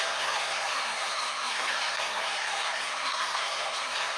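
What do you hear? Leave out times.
John Deere 6250R tractor's six-cylinder diesel running under load as it pulls a Kverneland 7-furrow plough through the soil, with a steady whine and scattered clicks and rattles from the plough and linkage.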